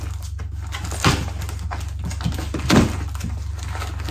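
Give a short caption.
Plastic pudding cups and their plastic wrapper crinkling and clicking as they are handled and pulled apart.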